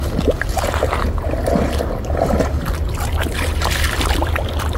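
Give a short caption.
Water splashing and sloshing around a person's legs as she wades through a shallow river, in irregular surges over a steady low rumble.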